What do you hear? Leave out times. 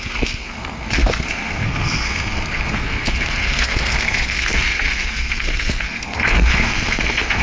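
Giant Reign full-suspension mountain bike descending dry dirt singletrack: tyres rolling over the dirt with a steady rush, broken by sharp knocks and rattles as the bike hits bumps.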